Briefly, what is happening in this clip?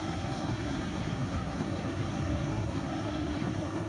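Claas Lexion combine harvester working in wheat: a loud, steady drone of engine and threshing machinery under load.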